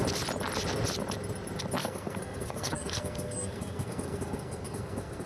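Auto-rickshaw ride from inside the passenger compartment: the small engine runs steadily under the rattle of the open metal body. The clicking and rattling are thick at first and ease off about halfway through as the vehicle slows in traffic.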